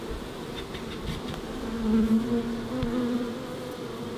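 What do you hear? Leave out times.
Honey bees of a newly installed colony buzzing around the hive, a steady droning hum.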